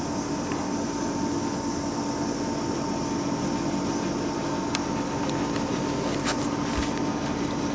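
Steady low hum under a faint hiss; about five seconds in, the small bell on a cat's collar tinkles faintly a few times as the cat moves its head.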